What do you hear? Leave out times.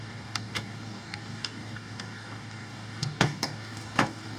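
Small metallic clicks and knocks from handling the connecting rod and its bearing cap on the crankshaft journal and rod bolts of a Nissan MR18 engine.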